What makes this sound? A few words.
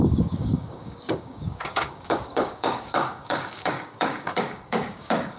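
hammer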